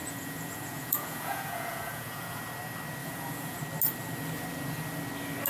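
Four single clicks of a computer mouse, spaced out: one about a second in, one past the middle, and two close together near the end, over a faint steady hum.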